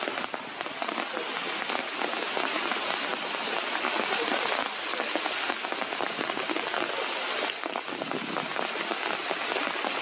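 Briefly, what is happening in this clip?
Steady rain falling on a forest canopy, with a dense patter of individual drops striking the leaves.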